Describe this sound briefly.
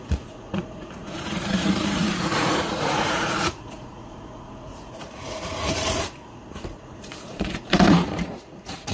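A cardboard shipping carton being unpacked by hand: flaps and cardboard scraping and rustling, and foam packing wrap rubbing in several spells.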